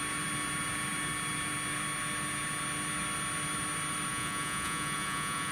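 Stepper motors of a 3018 CNC router driving the carriage in a continuous jog at 1,000 mm per minute: a steady, even whine made of several held pitches.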